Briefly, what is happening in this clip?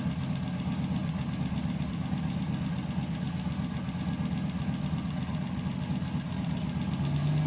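320 cubic-inch Buick straight-eight engine idling steadily.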